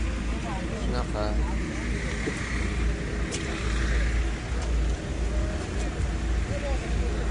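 Outdoor car-market ambience: people talking in the background over a steady, uneven low rumble.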